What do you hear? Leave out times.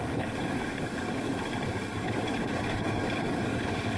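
Continuous riding noise picked up by an action camera on a bike.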